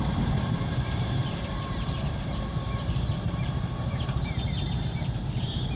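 Birds chirping in quick, repeated short calls over the low rumble of an electric local train (EMU) fading as it runs away into the distance.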